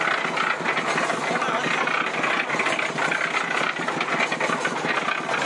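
Concrete mixer running, its drum turning with water and clothes churning inside: a steady, loud mechanical rattle with water sloshing.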